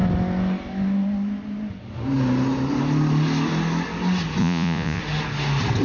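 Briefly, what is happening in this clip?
Renault Clio RS Cup's four-cylinder engine revving hard and dropping back again and again as the car accelerates and brakes between slalom cones.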